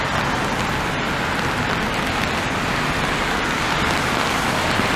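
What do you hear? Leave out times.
Steady rain falling on an umbrella and the wet street, with traffic running on the wet road.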